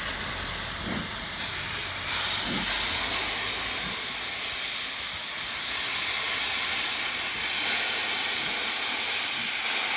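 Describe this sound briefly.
Steam locomotive hauling a passenger train, letting off a loud, steady hiss of steam from the front of the engine, the cylinder drain cocks blowing.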